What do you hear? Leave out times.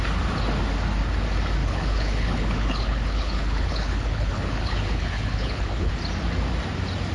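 Outdoor seaside ambience.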